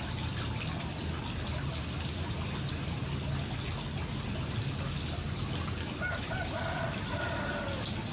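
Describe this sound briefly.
Water pouring from a fountain spout into a koi pond, a steady splashing.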